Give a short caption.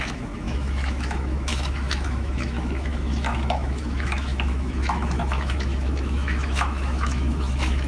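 Pomegranate arils being mashed through a mesh sieve with the bottom of a glass: wet squishing and juice dripping, with many small clicks and crackles.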